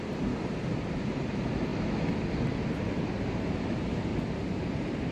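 Steady rushing of ocean surf and wind.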